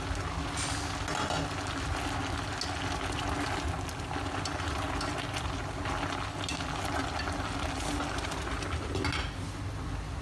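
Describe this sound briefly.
Water spinach boiling in a stainless steel pot, with a steady bubbling hiss.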